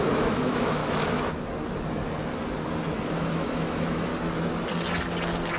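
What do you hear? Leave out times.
Loud, dense buzzing of a huge swarm of bees, many wingbeat tones merging into one steady drone.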